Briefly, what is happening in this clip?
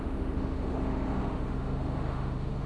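Airplane flying past, a steady low engine drone.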